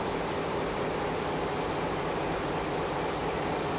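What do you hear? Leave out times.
Ship's engine room at sea.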